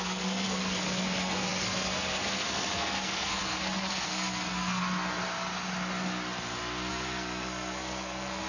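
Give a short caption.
Modified pulling tractor's engines held at high revs.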